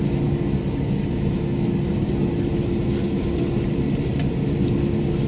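Airbus A321-231 airliner heard from inside the cabin on the ground, its IAE V2500 jet engines running at low power: a steady rumble with a droning hum through it.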